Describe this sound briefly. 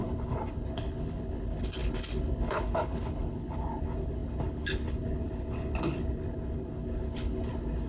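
Metal tongs clicking and tapping against the non-stick plates of an electric sandwich maker as toasted sandwiches are lifted out. The clicks and knocks come singly and in pairs, with quiet gaps between them, over a faint steady hum.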